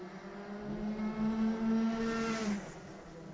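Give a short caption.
Several Rotax 125 two-stroke kart engines running at race speed, their notes rising and falling in pitch as the karts accelerate and lift off through the corners.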